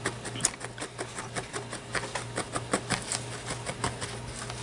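A felting needle stabbing repeatedly through wool roving into a styrofoam foam block, several quick, sharp punches a second, over a steady low hum.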